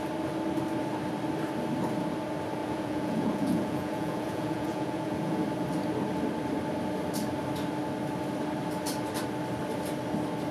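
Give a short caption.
Inside a running passenger train carriage.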